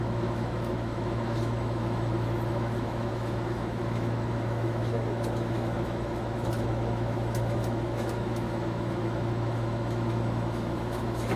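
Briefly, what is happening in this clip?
Cab interior of a JR Kyushu 415 series electric train: a steady low electrical hum with rail running noise as the train rolls slowly along a station platform.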